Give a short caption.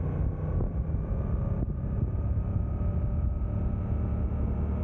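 Suzuki GSX-8S's 776 cc parallel-twin engine running at low road speed.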